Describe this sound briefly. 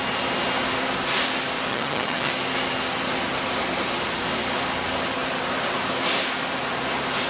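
Steady machinery din of a recycling sorting plant, with conveyors running and scattered sharp clicks and clatter from the items they carry.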